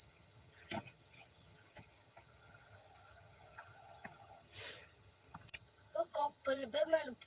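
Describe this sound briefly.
Steady, high-pitched insect chorus of crickets or cicadas, a continuous shrill drone.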